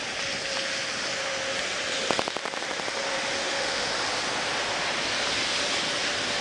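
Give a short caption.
Steady hiss of rain and traffic on a wet street, swelling slowly.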